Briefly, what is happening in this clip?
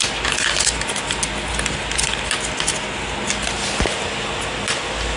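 Scattered sharp clicks and light taps of hard plastic as a plastic bracket plate is handled and fitted onto a replacement UPS battery's case, with faint handling rustle between them.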